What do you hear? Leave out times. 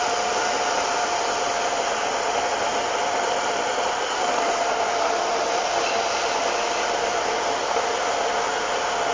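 EGO 56V brushless battery chainsaw running under load, its 16-inch chain cutting through a thick wet oak log. A steady high whine carries over a dense rasp of chain and chips, without a break.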